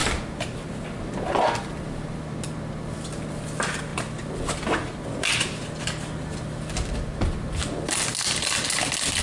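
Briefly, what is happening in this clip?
Scattered light clicks and taps over a faint steady hum.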